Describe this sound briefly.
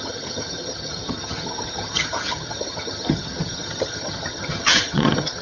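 Pot of chicken foot soup simmering on the stove.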